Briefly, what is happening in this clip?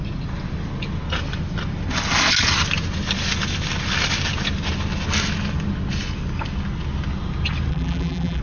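Person biting into and chewing a bagel sandwich with crisp lettuce and cold toppings, close to the microphone.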